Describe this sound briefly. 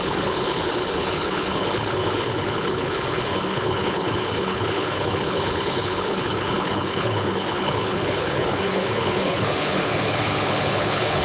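Homemade RC tractor's rear-mounted snow blower running with a steady whine.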